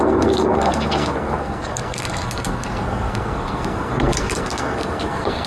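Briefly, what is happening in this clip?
Small metal hardware being handled while a roof bungee bracket is fitted.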